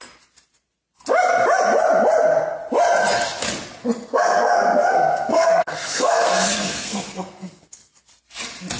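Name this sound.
dog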